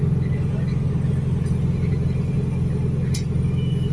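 Steady low drone of a New Routemaster diesel-electric hybrid bus underway, heard from inside the passenger cabin, with a single sharp click about three seconds in.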